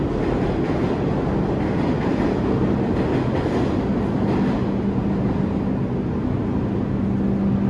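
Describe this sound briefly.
New York City subway train noise: a steady rumble with a low hum that carries on through the platform and stairway.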